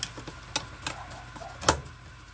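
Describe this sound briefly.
Scattered clicks and light knocks of copper wires and hand tools worked against a metal junction box, over a steady low hum.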